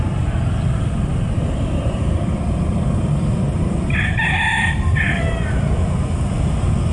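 A rooster crows once, about four seconds in, a single call of just over a second with a falling tail, over a steady low rumble.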